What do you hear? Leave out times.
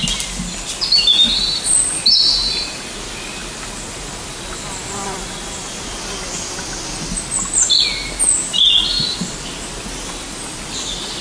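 Songbirds singing in woodland, a string of short high chirping and warbling phrases, busiest in the first two-thirds.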